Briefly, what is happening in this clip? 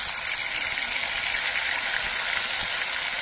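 Okra pieces frying in hot mustard oil in a metal kadai.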